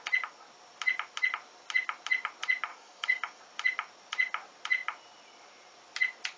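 G1WH dash cam's button-press beeps: about a dozen short high beeps, each with a click, come in quick succession as a menu button is pressed over and over. After a pause, two more follow near the end.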